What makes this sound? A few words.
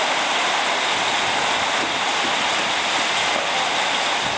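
rain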